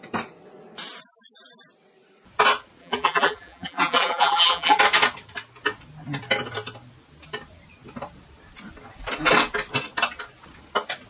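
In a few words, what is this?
metal clanking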